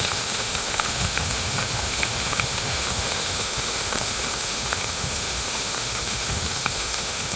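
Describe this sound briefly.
Flour-coated chicken deep-frying in hot oil.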